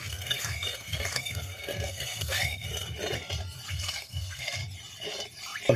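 A metal ladle stirring and scraping around the inside of a large wok (kadai) of hot oil, in regular strokes of about three a second. One sharp knock of the ladle on the wok comes about five and a half seconds in.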